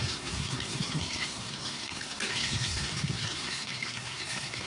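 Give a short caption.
Pieces of sea fish frying in hot soybean oil in a metal wok.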